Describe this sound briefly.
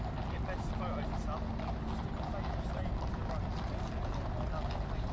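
Outdoor street ambience: indistinct voices of people nearby over a steady low rumble of distant traffic.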